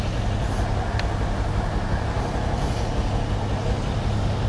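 Steady low rumble of an idling engine, with no change in speed.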